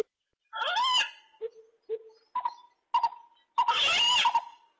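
Greater coucal (bìm bịp) calls played as a trapping lure. There are a few short deep hoots and short notes higher up, broken by a longer harsh rising call about half a second in and a long harsh screech around three and a half seconds in.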